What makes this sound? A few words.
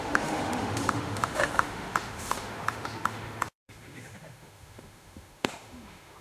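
clapping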